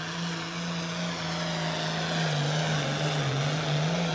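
International Harvester farm tractor's diesel engine at full throttle under heavy load, dragging a weight-transfer pulling sled. The engine note is loud and steady; it sags a little about three seconds in, then climbs again.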